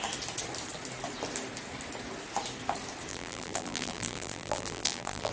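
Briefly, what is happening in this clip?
Steady rain, with a dense patter of individual drops and drips.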